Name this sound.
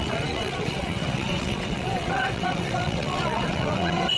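car horn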